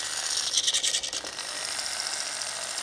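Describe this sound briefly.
Hobby servo motors of a pan-and-tilt tracker mount whirring through their gears as they drive the mount.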